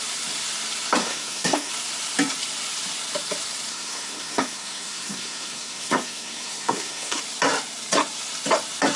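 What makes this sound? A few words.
frying pan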